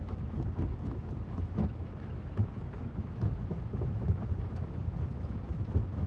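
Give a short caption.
Jaw crusher crushing stone: a steady low rumble thick with rapid, irregular cracking of breaking rock.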